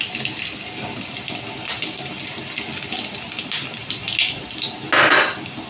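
Cumin seeds crackling in hot refined oil in a kadhai, with many scattered sharp pops over a faint sizzle as the seeds start to splutter. About four and a half seconds in there is a louder short clatter.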